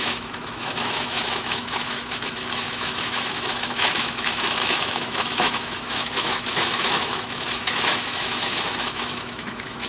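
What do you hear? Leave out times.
Clear plastic bags crinkling and rustling as they are handled and moved about inside a cardboard box, in irregular crackles that keep up throughout.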